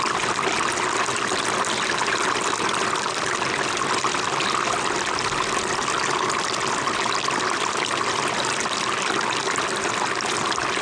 Soundscapes > Nature
Snow melt trickle. Bragg Creek Alberta. April 4, 2025. 1155 MDT
Recorded April 4, 2025 1155 MDT at Beaver Flats Ponds west of Bragg Creek Alberta. Small snow melt trickle entering beaver pond. 15° C, sunny, low winds. Recorded with Rode NTG5 supercardoid shotgun microphone in Movo blimp on pole, deadcat wind protection. Mono. Low cut 100 Hz, normalization, content cuts, and fades in/out in Izotope RX10. Thank you!